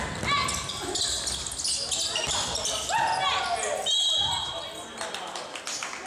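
Basketball game in a large gym: sneakers squeaking in short chirps on the wooden court, the ball bouncing, and players' voices, all echoing in the hall.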